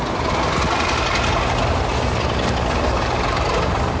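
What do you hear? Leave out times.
Diesel locomotive engine running steadily at idle, a low even drone with a light background rumble.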